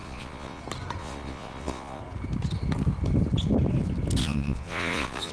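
Footsteps and scattered sharp taps on a hard tennis court, with a low rumble that swells in the middle and fades before the end.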